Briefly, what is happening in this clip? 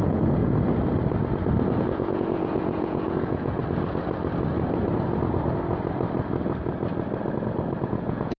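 Trial motorcycle engine running as the bike rides along a rough dirt track, heard from the rider's own bike, with clattering over the rough ground.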